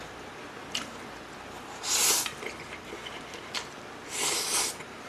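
Close-miked eating sounds: a person biting and chewing a mouthful of seasoned greens and meat, with two louder wet bursts of mouth noise about one and a half and four seconds in, and a few light clicks.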